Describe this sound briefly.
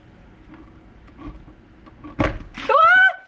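Blender blitzing pomegranate seeds into juice.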